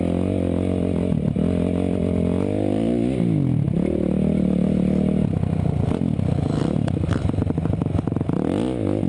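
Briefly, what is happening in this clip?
Dirt bike engine heard close up from the rider's helmet, revving up and dropping back over and over as it accelerates and eases off over the jumps and ruts.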